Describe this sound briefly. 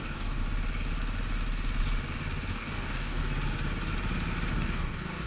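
Off-road vehicle's engine running under way, with wind rushing over the microphone.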